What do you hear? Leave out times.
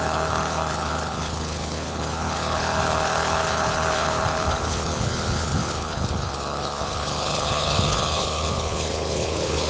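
Blade GP 767 motorised backpack sprayer: its small two-stroke petrol engine runs steadily while the lance sprays a fine mist of pesticide.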